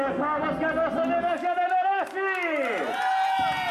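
A singing voice holding long notes that bend and glide up and down, over crowd voices.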